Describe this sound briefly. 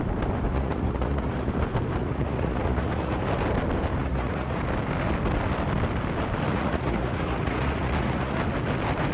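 Steady wind rush on the microphone of a mountain biker riding fast downhill, mixed with the rumble of the bike's tyres rolling over a dirt road.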